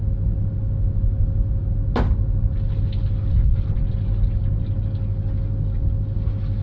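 One sharp, very short crack about one and a half seconds in, over a steady low rumble.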